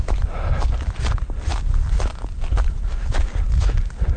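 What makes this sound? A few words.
footsteps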